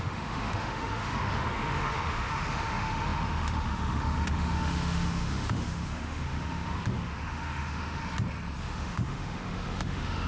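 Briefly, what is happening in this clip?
Steady road traffic running close by, with sharp irregular knocks of a heavy knife chopping into palmyra palm fruits.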